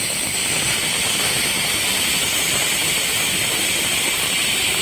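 Compressed air blasting from a metal air pipe into a small ball bearing, spinning it at very high speed: a steady, loud hiss with a faint high whine on top.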